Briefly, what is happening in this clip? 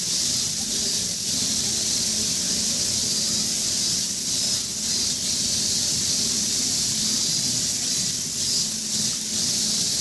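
A steady, high-pitched hiss with no breaks.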